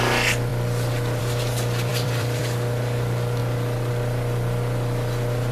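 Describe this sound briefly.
Lapidary polishing machine running with a steady low hum, its compressed felt wheel charged with cerium oxide.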